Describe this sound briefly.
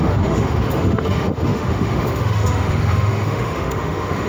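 Ride-along sound from a motorbike in motion: its engine running with wind buffeting the microphone, a steady low rumble.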